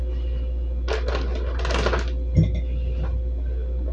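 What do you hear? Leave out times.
Plastic zipper freezer bags crinkling in short bursts as they are held open and handfuls of sliced onion are dropped in.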